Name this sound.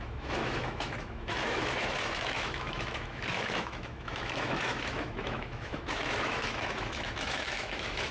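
snack bags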